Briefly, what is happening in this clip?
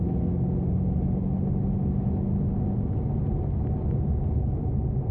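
Holden VE SS 6.0-litre V8 with a full XForce exhaust rumbling loudly under way, its note rising slowly in pitch several times as the car gathers speed.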